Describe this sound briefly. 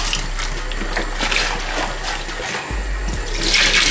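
Water running from a kitchen tap into a plastic tub of leafy greens in a stainless steel sink while they are rinsed by hand.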